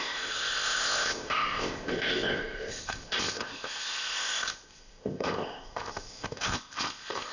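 Cordless drill-driver with a socket extension spinning bolts on an engine's cylinder head in short runs, mixed with sharp metallic clicks of small metal parts being handled.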